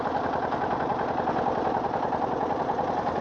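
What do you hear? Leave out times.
Small river motorboat's engine running steadily under way, a fast even clatter, with water and wind noise underneath.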